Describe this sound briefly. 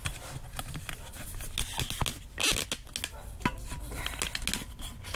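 Handling noise as a GoPro camera is moved and repositioned.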